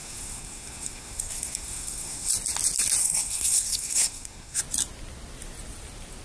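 Foil sterile pouch of a surgical scalpel blade being torn open by gloved hands: a run of sharp crackling and crinkling about two seconds in, lasting some two and a half seconds, with a few lighter ticks before it.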